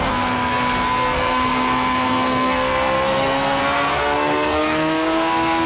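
Suzuki GSX-R sport bike's engine running at steady road speed under wind rush. Its pitch holds level, then rises gently about three and a half seconds in as the bike speeds up.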